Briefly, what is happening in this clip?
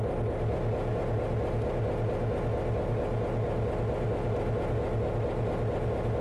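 Steady heavy mechanical drone with a constant low hum and a mid-pitched tone above it. It does not change in level or pitch.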